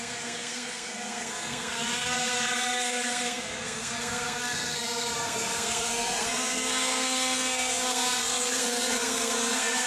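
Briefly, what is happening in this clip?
A pack of racing scooters lapping a circuit, several engines at high revs at once, their pitches sliding up and down as they brake and accelerate.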